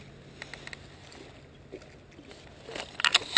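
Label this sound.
fish splash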